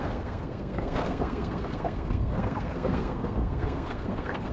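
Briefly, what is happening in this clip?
Choppy ocean water splashing and slapping against the side of a small boat, with wind buffeting the microphone.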